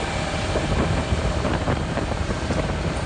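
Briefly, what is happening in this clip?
Loud wind buffeting the microphone over a small boat's outboard motor running steadily as the boat moves.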